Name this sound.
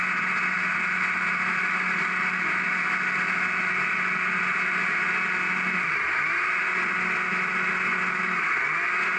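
chainsaw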